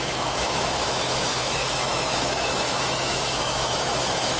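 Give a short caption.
Rowing machine flywheel whooshing steadily under continuous rowing, swelling gently with each stroke.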